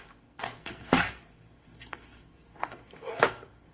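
Several sharp knocks and clatters of a satellite receiver's slotted metal top cover being handled and lifted to close up the case, the loudest about a second in and again near three and a half seconds.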